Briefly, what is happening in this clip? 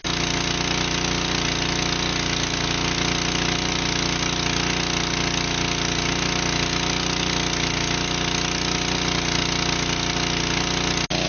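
Footsteps rustling through ferns and dry leaves on a forest path.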